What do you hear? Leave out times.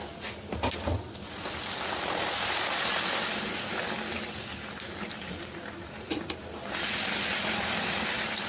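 Puris deep-frying in hot oil in a small steel kadai: a steady sizzle that swells and eases, with light clinks of a steel spoon against the pan.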